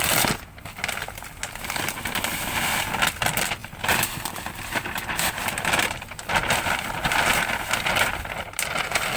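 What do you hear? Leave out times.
Plastic potting-soil bag crinkling and rustling, with soil pouring out of it into a planter box.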